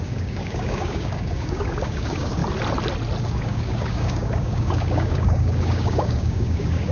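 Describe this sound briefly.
Small lake waves lapping and splashing onto a sandy shore in a continuous wash of many little splashes, with a low steady rumble underneath.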